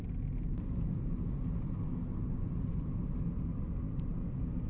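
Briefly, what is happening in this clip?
Steady low rumble of a car driving, engine and road noise heard from inside the cabin.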